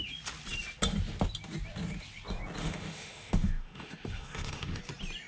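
Footsteps and thumps as someone climbs the rear ladder onto the roof of a travel trailer, the loudest thump about three and a half seconds in, with birds chirping.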